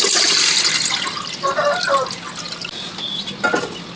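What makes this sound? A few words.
pouring water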